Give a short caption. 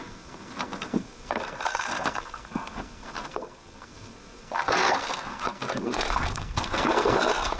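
Water splashing and sloshing in irregular bursts as a hooked cachama morocoto thrashes at the surface beside a wooden canoe.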